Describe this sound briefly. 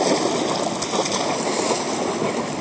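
A dog splashing through shallow river water at the bank, the splashing and sloshing growing quieter as it slows and wades out.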